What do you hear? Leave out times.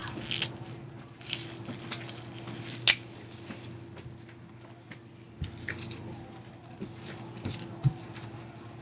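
Small plastic toy and blind-bag packaging being handled: scattered rustling, light clicks and taps.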